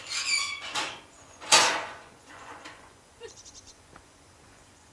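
Steel level-crossing gates being swung, their hinges squeaking several times, with one loud clank about two seconds in.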